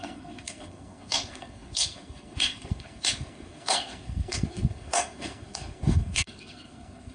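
Wet hands slapping and patting minced chicken to shape lula kebab: about ten sharp smacks at an even pace, stopping about six and a half seconds in.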